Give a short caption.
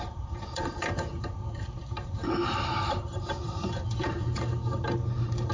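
Scattered light clicks, small knocks and rubbing as hands work the plastic plug wires and the timing light's inductive clamp, clipping it onto the cylinder-one spark plug wire with the engine off.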